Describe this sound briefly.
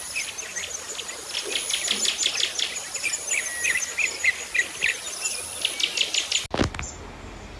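Birds chirping and calling.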